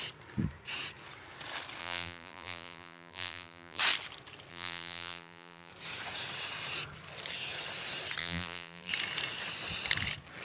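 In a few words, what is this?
spray can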